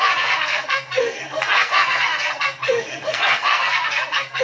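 A group of adults laughing together, several voices overlapping in a continuous burst of laughter.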